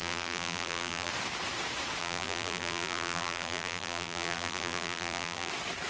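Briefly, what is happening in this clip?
Long strings of red Chinese firecrackers going off on the ground in a continuous, rapid crackle of small bangs.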